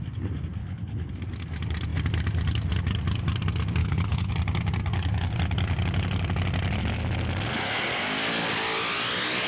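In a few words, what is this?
race car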